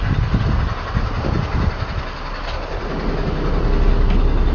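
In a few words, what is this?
truck engine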